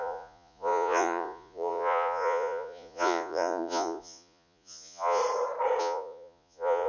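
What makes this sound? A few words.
dog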